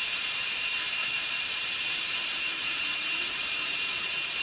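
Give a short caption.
Metal lathe running with a steel tube spinning in its chuck, a steady mechanical drone.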